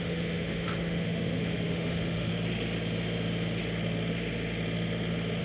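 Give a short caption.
John Deere 3032E compact tractor's three-cylinder diesel engine running steadily at an even speed.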